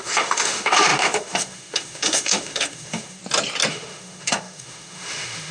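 Irregular mechanical clicks and clunks from the controls of a David Brown 990 tractor being handled, the loudest about a second in and again about two and a half seconds in.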